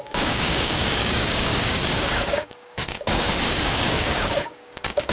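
Belt sander running while a tungsten TIG electrode, spun in a cordless drill, is ground to a point against the sanding belt. The steady noise cuts out briefly twice, about two and a half and four and a half seconds in.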